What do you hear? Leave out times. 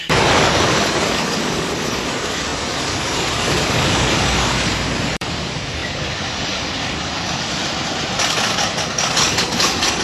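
Wooden roller coaster trains running along the track, a loud rumbling rattle with fast, dense clacking of the wheels. The sound cuts abruptly between passes a few times.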